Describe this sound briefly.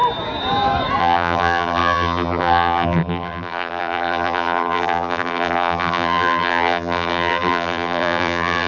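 Football stadium crowd: many spectators talking over one another in a steady babble of voices, with no announcement or cheer standing out.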